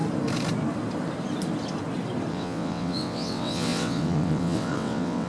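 Small birds chirping a few times, short high calls mostly three to four seconds in, over a steady outdoor background murmur.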